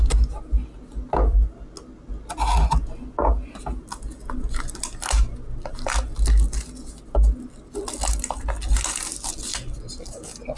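Plastic shrink wrap being slit and torn off a box of trading cards, crinkling in short bursts a few seconds apart, among scattered clicks and taps of the cardboard box being handled.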